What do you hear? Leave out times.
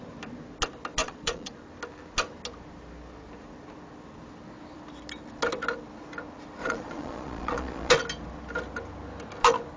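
Irregular clicks and light knocks from a vintage lantern film projector's metal body, knob and lens tube being handled, with a faint steady hum underneath.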